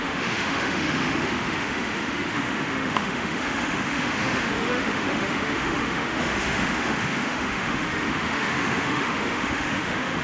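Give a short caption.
Sea surf breaking and washing onto a rocky shore, a steady rush of waves without pause.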